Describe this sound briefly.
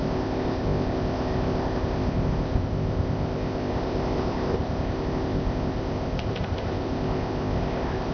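Carrier dual-circuit rooftop air-conditioning unit running steadily, its two three-phase Tecumseh hermetic compressors and condenser fan on while the refrigerant charge is checked, giving an even, steady hum.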